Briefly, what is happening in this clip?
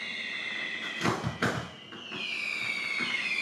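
Fireworks going off.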